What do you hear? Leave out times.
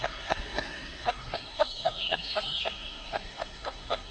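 Birdsong.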